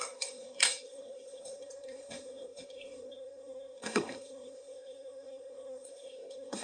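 A few knocks and taps as body mist bottles are handled and picked up, the sharpest about half a second in and about four seconds in, over a steady high-pitched hum.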